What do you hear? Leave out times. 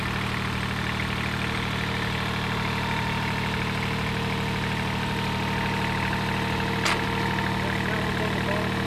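Toro Greensmaster 3250-D greens mower's diesel engine running steadily at low throttle.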